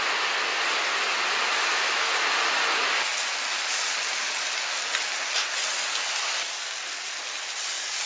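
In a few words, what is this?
rain, grill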